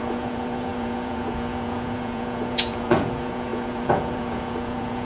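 Steady electric hum of a screen-printing conveyor dryer running, its belt carrying shirts through, with three short clicks between about two and a half and four seconds in.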